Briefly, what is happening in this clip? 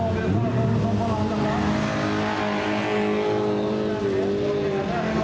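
Folkrace car engines racing, several at once, their pitch repeatedly rising and falling as the cars accelerate, shift and lift off for corners.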